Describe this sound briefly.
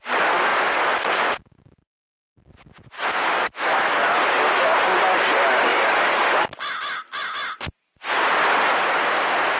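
CB radio receiver on channel 28 picking up skip: constant static with faint, overlapping, unintelligible voices of distant stations piled on top of each other.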